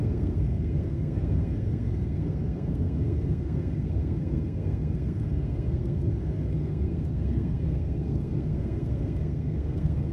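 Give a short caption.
Airliner cabin noise from a window seat over the wing: a steady low rumble of the jet engines and the aircraft rolling on the runway.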